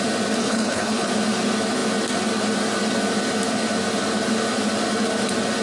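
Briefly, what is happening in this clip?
MIG welder arc running steadily while tack-welding a ring onto a steel wheel bearing race: a loud, even hiss.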